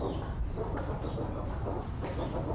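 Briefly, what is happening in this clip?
Birds chirping.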